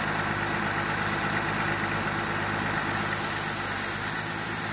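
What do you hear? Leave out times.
Caterpillar 3116 six-cylinder diesel engine in a 1994 Chevrolet Kodiak truck, idling steadily.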